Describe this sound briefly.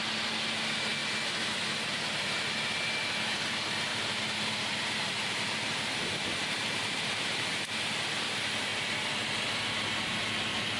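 Raimann KR 230D crawler-feed multi-rip saw running steadily, a constant whine over an even mechanical noise.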